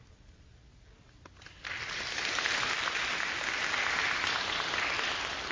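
Audience applauding, breaking out suddenly about two seconds in after a quiet moment and carrying on steadily as a dense patter of many hands clapping.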